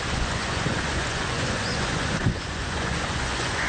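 Onions, shallots and green chillies frying in oil in an open pot: a steady sizzling hiss, with a single click a little before two and a half seconds in.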